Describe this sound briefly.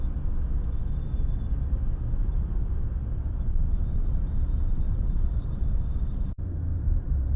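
Engine and road noise inside a moving car.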